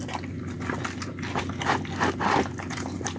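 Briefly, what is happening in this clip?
A dog eating a bowl of rice, chicken, carrot and watermelon: irregular chewing, smacking and clicking of jaws and bowl.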